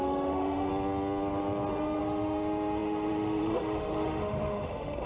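Yamaha DT180's single-cylinder two-stroke engine running under load on the move, its note rising slowly as the bike gathers speed. There is a short blip in pitch about four seconds in, and the note eases off slightly near the end, over low wind rumble on the microphone.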